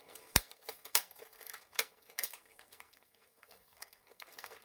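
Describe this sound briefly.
The Amiga 600's plastic case shell and keyboard being handled and fitted together: irregular plastic clicks, knocks and rattles.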